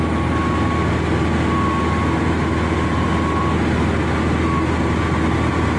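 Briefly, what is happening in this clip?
Light aircraft's engine and propeller droning steadily, heard from inside the cabin, with a deep hum and a thin whine that wavers slightly in pitch.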